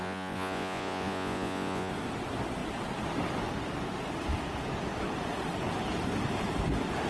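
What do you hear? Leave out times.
Sea waves surging and splashing against a rocky shore in a steady wash of surf, with wind buffeting the microphone.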